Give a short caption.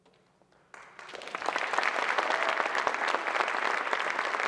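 Audience applauding.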